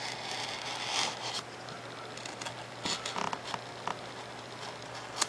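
X-Acto hobby knife blade drawing through a thin sheet of 3 mm Depron foam along a ruler. There is a steady scratchy cutting sound for about the first second and a half, then a few light clicks and ticks, the sharpest about five seconds in.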